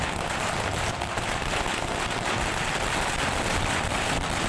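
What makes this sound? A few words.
firecrackers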